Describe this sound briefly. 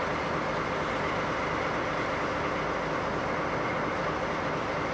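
DD51 diesel-hydraulic locomotive's twin V12 diesel engines idling with a loud, steady drone.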